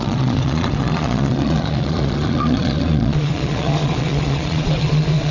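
Dodge Charger Hellcat's supercharged V8 running at low revs with a steady, even rumble as the car pulls away. After a cut about three seconds in, a classic muscle car's engine idles on.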